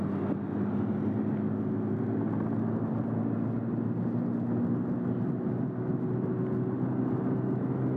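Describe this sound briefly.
Petrol scooter engine running under way, with road and wind noise.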